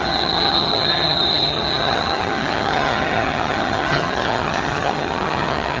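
Steady murmur of a crowd in a large sports hall. Early on a referee's whistle sounds once as a high steady tone for about a second and a half. Later come a few dull thumps on the wrestling mat.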